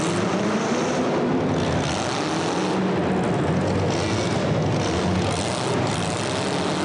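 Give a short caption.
Demolition derby car engines revving hard and continuously, their pitch rising and falling, with brief harsh noises among them.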